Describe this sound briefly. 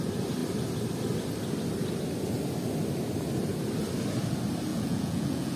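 A steady low rumbling noise at an even level.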